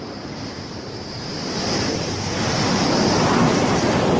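Jet aircraft noise in flight: a steady rushing of engine and airflow with a high hissing whine, which swells about one and a half seconds in and then holds.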